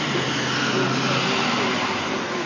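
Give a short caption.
City street traffic noise.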